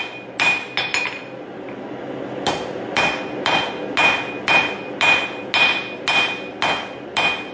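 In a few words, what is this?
hammer on anvil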